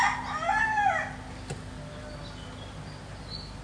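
A long crowing call, rising then falling in pitch, fading out about a second in. After it there is low background noise with a few faint high chirps.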